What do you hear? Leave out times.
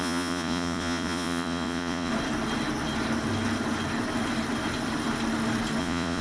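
Metal lathe running under power.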